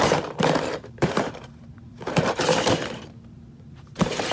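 Cardboard LEGO set box being handled and turned over by hand: a few bursts of scraping and rubbing with sharp taps and knocks, the sharpest knock near the end.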